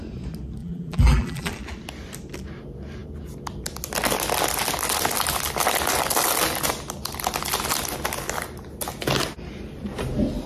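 A single thump, then a plastic packet being torn open and crinkled by hand for several seconds, loudest in the middle.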